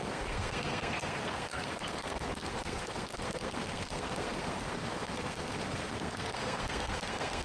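Wood fire crackling in a clay stove: sharp irregular pops over a steady hiss, the pops most frequent in the first three seconds.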